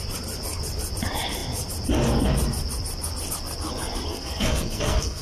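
A cricket chirping in a fast, even trill. Two soft knocks, about one and a half seconds in and again about four and a half seconds in, come from a knife cutting through a fish on cardboard.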